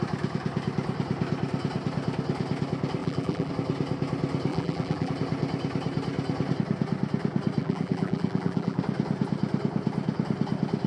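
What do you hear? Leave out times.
Small stationary engine driving a fish grinder, running steadily with a fast, even firing beat.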